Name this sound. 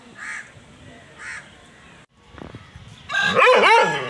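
dog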